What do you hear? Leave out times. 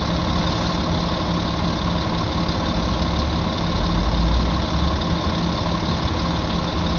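Volvo Olympian double-decker bus with a Volvo D10A straight-six diesel.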